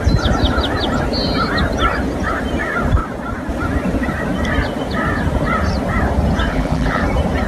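A bird calling over and over in a long series of short calls, about two a second, with faint higher chirps of other birds and one brief knock about three seconds in.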